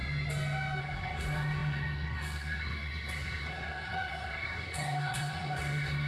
Beixin Rd., Tamsui Dist. - Traditional temple festivals
Traditional temple festivals, Firecrackers